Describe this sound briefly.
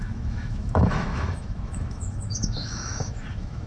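Old gear oil draining from a car's differential in a thin steady stream into a plastic drain pan, over a low steady rumble, with three sharp clicks from the drain plug being handled.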